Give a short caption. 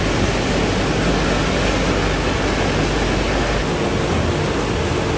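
Steady industrial noise of a potato chip production line's machinery, with conveyors and a seasoning drum running and a faint steady hum.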